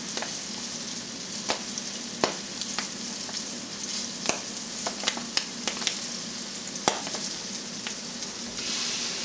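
Flour-dredged rabbit livers frying in a skillet: a steady sizzle with scattered sharp pops, which grows louder about three-quarters of the way through.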